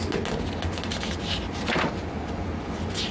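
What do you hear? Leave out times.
Paper pages in a three-ring binder being turned by hand: a few brief papery swishes over a steady low hum.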